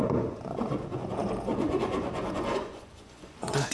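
Round file rasping back and forth on a plastic kayak hull, smoothing a rough area. The filing stops a little under three seconds in, and a brief louder noise follows near the end.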